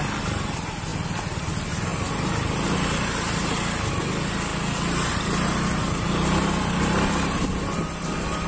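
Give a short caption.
Motorcycle engine running steadily at low speed with a continuous low hum, over the noise of riding on a rough dirt track.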